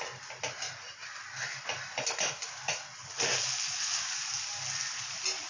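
A steel spatula scrapes and taps against a steel frying pan as an eggless gram-flour and maida omelette is worked loose and turned. About three and a half seconds in, a loud oily sizzle starts suddenly as the omelette hits the hot oil, then carries on as a steady sizzle.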